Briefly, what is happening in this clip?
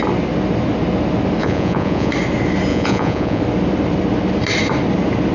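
Kitchen knife dicing a carrot on a ceramic plate.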